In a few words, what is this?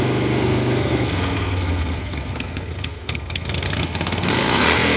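motorcycle engine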